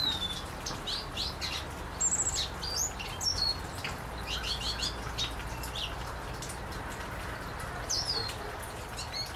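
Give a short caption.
Lesser goldfinch singing: a long, rambling run of high twitters, chips and short slurred whistles.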